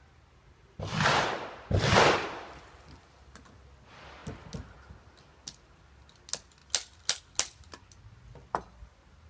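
A ramrod is driven hard down the barrel of a Feinwerkbau History No.1 underhammer muzzle-loading pistol to seat the charge, in two loud strokes about a second apart. It is followed by a softer scrape and then a run of sharp metallic clicks as the ramrod is drawn out and the pistol is handled.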